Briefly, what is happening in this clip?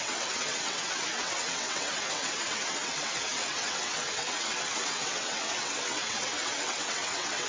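Steady, even rush of flowing water, unchanging throughout.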